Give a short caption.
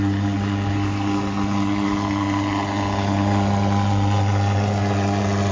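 Disinfection fogging machine on a quad bike running with a loud, steady droning hum as it blows out thick fog.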